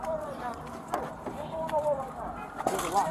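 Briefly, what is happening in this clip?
Several people shouting over one another in a chaotic emergency.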